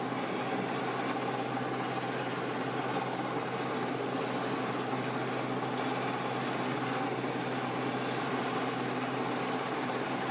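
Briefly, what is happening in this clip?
RAF Sea King search-and-rescue helicopter hovering, its rotors and twin turbine engines giving a loud, steady drone with a low hum underneath.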